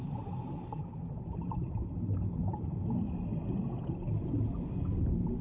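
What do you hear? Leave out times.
Scuba diver breathing through a regulator, heard underwater.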